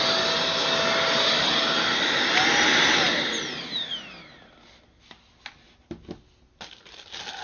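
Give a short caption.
DEENKEE cordless stick vacuum's handheld motor unit switched on briefly.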